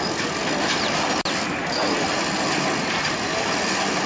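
Steady mechanical ratcheting clatter, with a few short falling squeals over it.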